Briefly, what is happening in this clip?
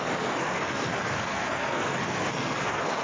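Steady rush of wind and propeller noise on the onboard camera's microphone of an FPV model aircraft in flight.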